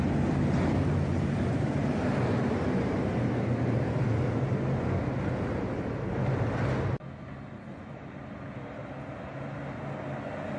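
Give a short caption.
Car and truck engines running as several vehicles drive along a city street, steady engine tones over road noise.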